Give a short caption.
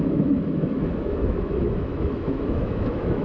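Le Petit Train Jaune, a metre-gauge electric train, running steadily along the track with a continuous rumble from the wheels and cars.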